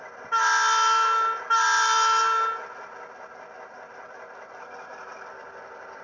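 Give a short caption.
Diesel locomotive sound played by a Tsunami Economi DCC sound decoder through the small speaker of an HO-scale class B model.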